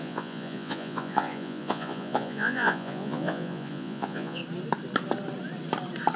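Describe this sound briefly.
Pickleball paddles striking the hard plastic ball.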